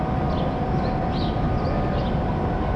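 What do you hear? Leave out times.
Gotha T2 tram and its trailer car rolling slowly over street rails.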